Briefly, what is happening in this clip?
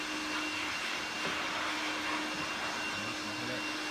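Steady drone of workshop machinery running, an even rushing noise with a constant low hum and a faint high whine through it.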